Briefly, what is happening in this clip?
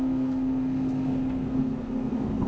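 V8 Supercar's V8 engine heard inside the cabin, pulling hard with its pitch climbing slightly.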